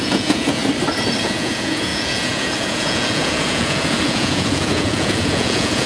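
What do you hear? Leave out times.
Double-stack intermodal container cars rolling past, their steel wheels clicking rhythmically over rail joints, with a faint high wheel squeal at times.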